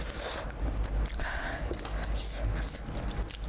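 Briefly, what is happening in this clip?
Close-miked, wet chewing and mouth smacking of someone eating spicy sauced chicken, with many small clicks, and chopsticks scraping and tapping on a wooden tabletop as pieces are picked up.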